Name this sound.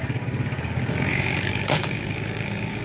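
engine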